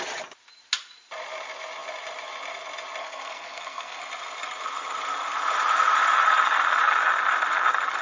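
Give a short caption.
Coffee beans rattling into the metal bowl of a Black+Decker SmartGrind blade grinder.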